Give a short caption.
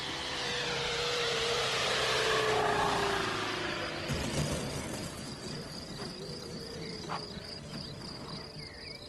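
Engine and propeller of a radio-controlled model Piper plane passing low on its landing approach, the tone falling as it goes by.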